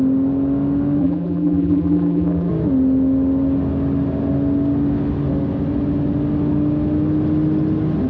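Porsche 991.2 GTS's twin-turbocharged 3.0-litre flat-six, fitted with bigger turbos, pulling hard under acceleration. Its note climbs steadily and drops with quick upshifts just after the start and about two and a half seconds in, then a long pull in a tall gear ends in another upshift near the end.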